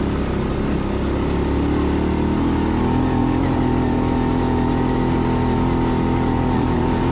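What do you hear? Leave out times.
ATV engine running at a low, fairly steady speed as the quad rides over a dirt trail.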